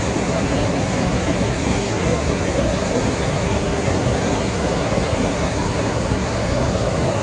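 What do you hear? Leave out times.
A mountain river in flood, its fast, churning floodwater rushing in a steady, loud roar with no letup.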